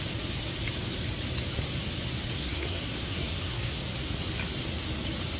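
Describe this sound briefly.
Outdoor ambience.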